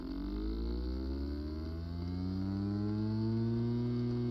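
Hard disk drive with a physically damaged disk assembly spinning up: a whine of several tones that rises in pitch over the first three seconds or so, then holds steady.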